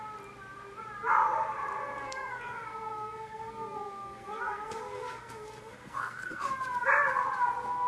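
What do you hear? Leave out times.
A dog howling: a string of long, drawn-out howls, each starting high and sliding slowly down in pitch.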